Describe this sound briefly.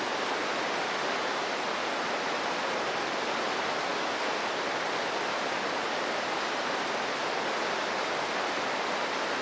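Clear Creek's whitewater rapids rushing steadily over boulders, a constant even roar of water.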